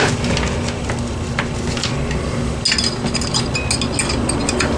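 Light metallic clicks and clinks of small carburetor parts being handled: the brass float and its hinge being fitted back at the needle and seat of an Edelbrock carburetor. A few taps come right at the start, then a quicker run of clicks from about two and a half seconds in.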